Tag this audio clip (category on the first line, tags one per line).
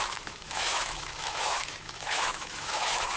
Sound effects > Natural elements and explosions
footsteps
grass
step
steps
walk
walking